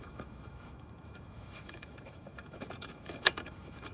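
Light clicks and rattles of hands working at a push mower engine's plastic fuel tank and recoil cover as it is pried up. One sharp click about three seconds in.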